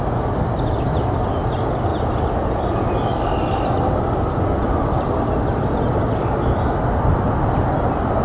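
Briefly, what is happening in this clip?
Distant, steady rumble of a Boeing 727's three Pratt & Whitney JT8D turbofans on final approach, swelling a little as it nears. Birds chirp now and then over it.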